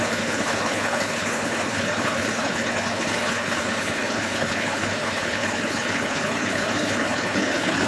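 Vehicle engine idling steadily, a low even hum.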